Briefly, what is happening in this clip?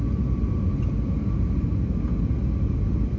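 Steady cabin noise of an Airbus A320-family jet airliner descending on approach to land: a loud low rumble of engines and airflow, heard from inside the cabin, with a faint steady whine above it.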